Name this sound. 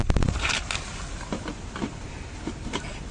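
pot lid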